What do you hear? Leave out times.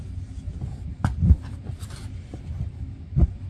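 Kitten wrestling with an adult cat in a blanket-lined cardboard box: faint scratching and rustling of paws and claws on the blanket and cardboard.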